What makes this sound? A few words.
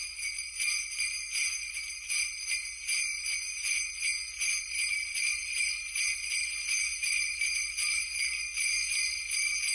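sleigh bells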